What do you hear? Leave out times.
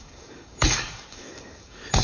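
Axe chopping into the trunk of a standing pine, cutting the felling notch.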